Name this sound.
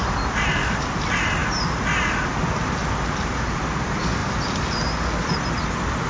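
crow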